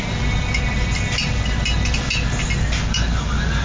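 About six faint, sharp clicks at irregular intervals over a low, steady hum.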